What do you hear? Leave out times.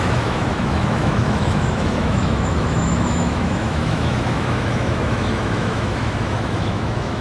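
Road traffic.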